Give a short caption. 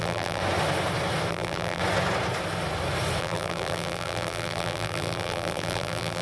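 Bandit Beast 3680 horizontal grinder running under load as it grinds tree stumps, a loud, steady diesel drone mixed with the rough noise of wood being shredded. The excavator feeding it works alongside.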